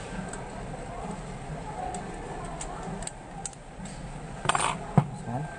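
Small metal parts of a doorknob lock clicking and clinking as they are handled and fitted back together, with a brighter ringing clink and a sharp click close together near the end.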